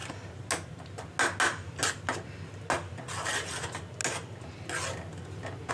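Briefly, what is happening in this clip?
A metal spoon stirring grated raw mango and sugar in a metal kadhai, scraping and clinking irregularly against the pan's sides and bottom.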